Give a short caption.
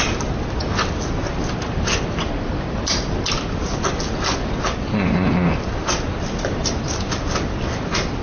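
Close-miked chewing and lip smacking while eating snow crab meat: irregular wet clicks and smacks.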